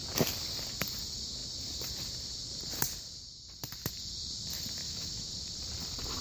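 Steady high-pitched chorus of insects, with a few scattered sharp clicks.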